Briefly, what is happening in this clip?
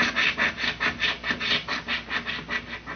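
A scratch-off lottery ticket's latex coating being scratched off in rapid repeated strokes, in three long spells broken by two short pauses.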